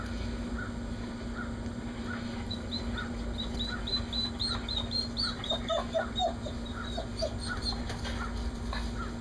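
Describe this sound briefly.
Birds chirping.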